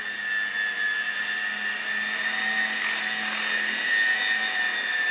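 JR Voyager E electric RC helicopter hovering: a steady whine from its electric motor and drive gears over the whir of the rotor blades.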